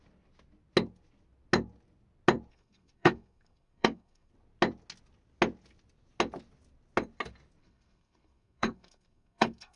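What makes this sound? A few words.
tool strikes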